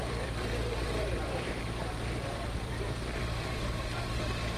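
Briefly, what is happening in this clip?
Steady background sound of a televised road race: a drone of motor vehicles mixed with faint voices, over a constant low electrical hum.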